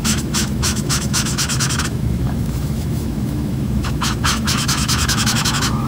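Alcohol marker tip scratching across paper in quick repeated strokes, filling in a broad area of colour. The strokes pause about two seconds in and start again about four seconds in.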